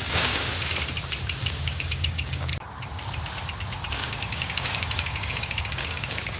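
Footsteps rustling through long grass, then the rapid, even ticking of a mountain bike's freewheel rear hub as the bike is pushed along without pedalling.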